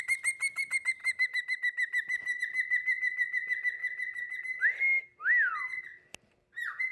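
Cockatiel whistling: a long, high trill of rapid pulses held on one pitch for about five seconds, then a couple of short swooping whistles. A single sharp click follows, and the trill starts up again near the end.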